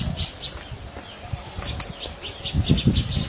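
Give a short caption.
Baya weaver chattering at its woven grass nest: fast runs of short, dry ticking notes.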